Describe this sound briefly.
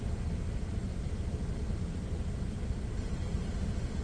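Steady low rumble of a parked truck's idling engine, heard from inside the cab.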